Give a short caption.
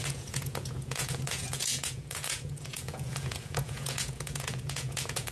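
Firewood burning in an agungi, a traditional Korean wood-fired firebox.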